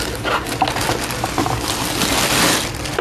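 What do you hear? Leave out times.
Clear plastic wrapping crinkling and rustling as it is pulled off a computer keyboard, with a couple of sharp clicks in between.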